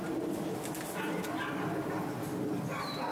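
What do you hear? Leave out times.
A dog barking several times over people talking in the background.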